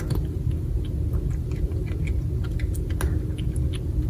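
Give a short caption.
Cat chewing dry kibble: small, irregular crunching clicks.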